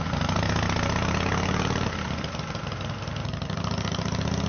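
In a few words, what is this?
motorcycle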